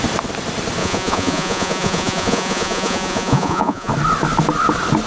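Common ravens calling several times in the last two seconds over a steady hiss of light rain, muffled through an action camera's waterproof case, with a couple of small pops.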